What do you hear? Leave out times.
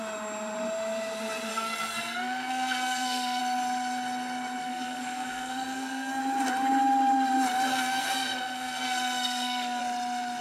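Electric motor spinning the air propeller of a homemade RC airboat, a high whine.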